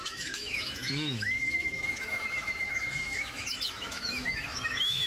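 Songbirds in cages chirping and calling over one another, with long, steady whistled notes held for about two seconds at a time, the second time with a higher whistle over a lower one.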